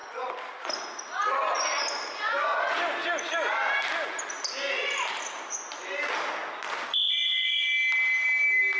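A basketball being bounced and players' sneakers squeaking on a hardwood gym floor, with players' voices, all echoing in a large hall. Near the end a steady high-pitched tone holds for about two seconds.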